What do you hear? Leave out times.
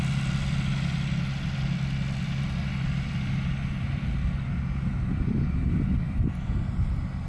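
Challenger tractor's diesel engine running steadily as it pulls a trailed field sprayer.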